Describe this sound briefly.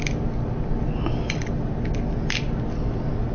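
Kitchen shears snipping and cracking through king crab leg shell: a string of sharp snaps and crunches.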